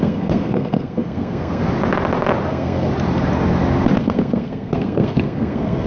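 Aerial fireworks shells bursting: a string of sharp bangs and pops, with a cluster of reports about two seconds in and the loudest bang about four seconds in.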